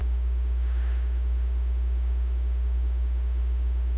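Room tone between remarks: a steady deep hum with faint hiss, and one faint click just after the start.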